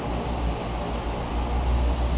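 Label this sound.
rumble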